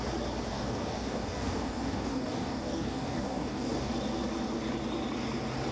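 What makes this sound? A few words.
diesel engine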